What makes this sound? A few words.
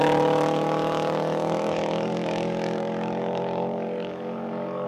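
rally car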